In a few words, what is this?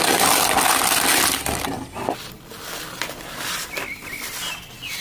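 paper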